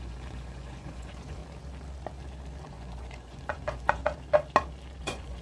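A wok of chayote, chicken and shrimp in sauce cooking quietly over a low steady hum, then a quick run of sharp taps about three and a half seconds in as chopped red bell pepper and onion drop into the pan.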